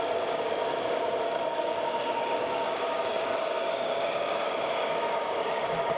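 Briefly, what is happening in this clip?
MTH O gauge model diesel locomotive running, its onboard diesel engine sound playing as a steady hum of several held tones, with the freight cars rolling on the track.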